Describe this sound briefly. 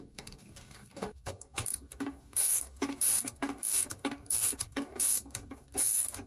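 Hand tools working on a package unit's wiring.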